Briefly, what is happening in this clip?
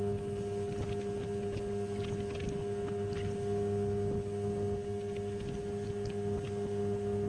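Suzuki 15 hp long-shaft outboard motor running steadily at speed, pushing a small boat along, with water rushing and spraying off the hull. The engine holds one even pitch throughout, in a run the owner judges very good and normal.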